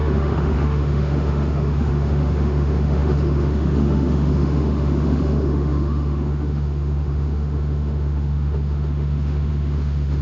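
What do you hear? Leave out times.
Steady low engine drone of a slow-moving open ride vehicle, heard from on board, with the rumble of the ride over a gravel path.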